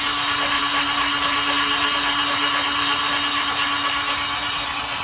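Mini eyelash-cleaning washing machine running: its small electric motor hums steadily on one pitch while the water churns in the drum.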